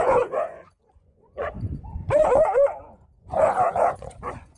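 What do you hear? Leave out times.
Several dogs wrestling and barking, in three loud bursts of barks and yips.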